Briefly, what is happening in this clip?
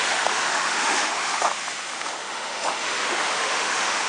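Small waves washing onto a shell-covered beach.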